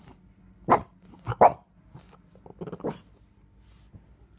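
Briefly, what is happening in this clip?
French bulldog giving a handful of short, sharp barks.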